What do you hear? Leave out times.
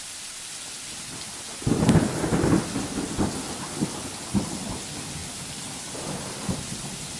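Thunder rolling in long, deep rumbles, dying away to a lull.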